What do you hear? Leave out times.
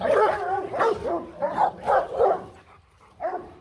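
Rottweiler threat-barking at a rival dog.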